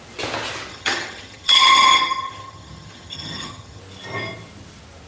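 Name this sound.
anvil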